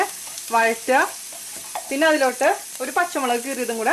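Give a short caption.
Mustard seeds, dried red chillies, curry leaves and chopped ginger sizzling in hot coconut oil in a pan, stirred with a spatula. A woman's voice talks in short phrases over the sizzle throughout.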